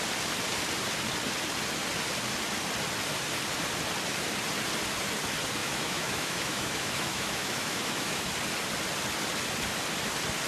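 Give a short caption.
Steady rush of water from small cascades spilling over rock ledges into a pool.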